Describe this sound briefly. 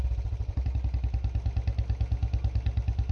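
2022 BS6 Royal Enfield Bullet 350's single-cylinder engine running through a long 'Punjab' aftermarket silencer with the catalytic converter still fitted.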